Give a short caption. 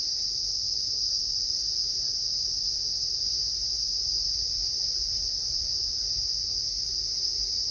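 Steady, high-pitched buzzing of an insect chorus in trackside scrub, unchanging throughout.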